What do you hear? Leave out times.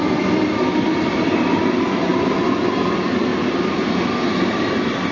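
Electric suburban trains on an elevated line: one runs past along the far track while another approaches. A steady rail rumble carries motor whines that glide in pitch.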